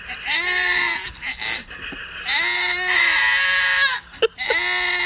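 Goats bleating: three long, loud calls, each lasting about a second or more, with short gaps between.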